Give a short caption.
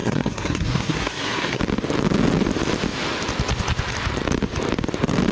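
Dense fireworks barrage.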